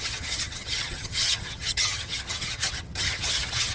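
A wire whisk beating a thick sour cream and milk mixture in a bowl, making irregular scraping and rubbing strokes, with one sharp click about two seconds in.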